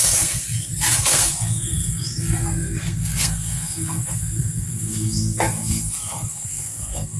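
Bull Asian elephant swinging its trunk and gathering grass, with two short hissing puffs about a second apart near the start, over a steady high drone of crickets.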